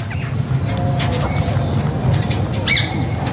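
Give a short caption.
Rose-ringed parakeets giving short, sharp squawks.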